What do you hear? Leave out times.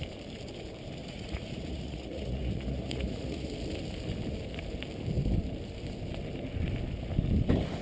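Wind buffeting a helmet camera's microphone over the tyre noise of a mountain bike rolling along a rough path, rising and falling in gusts.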